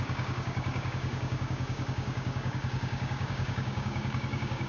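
2014 Kawasaki Ninja 400's parallel-twin engine idling steadily through a Sansei Racing aftermarket muffler, a low, evenly pulsing note; the muffler sounds much like the stock one.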